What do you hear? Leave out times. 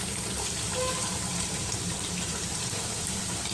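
Breadcrumb-coated potato cutlets deep-frying in hot oil: a steady sizzle with fine, continuous crackling.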